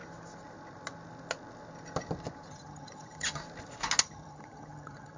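Light clicks and rustles of a small printed circuit board being handled, with a short scrape about three and a half seconds in and another as the board is set down on the bench mat about four seconds in.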